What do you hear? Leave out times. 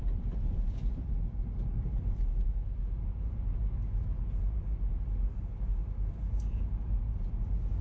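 Car driving at a steady pace: continuous low road and engine rumble, with a few faint ticks over it.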